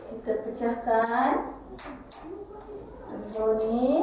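A metal spoon tapping an egg to crack the shell: two sharp taps about two seconds in, close together.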